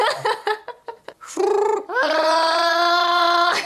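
A human vocal impression of Chewbacca's Wookiee roar: after a few short throaty sounds, one long, steady, high howl of about a second and a half that rises at its onset.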